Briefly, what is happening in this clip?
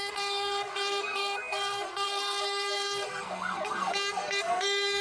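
Several fire engine sirens sounding together as the trucks pass, their fast rising-and-falling sweeps overlapping.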